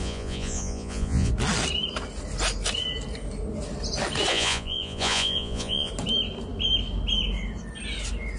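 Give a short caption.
Small birds chirping and singing.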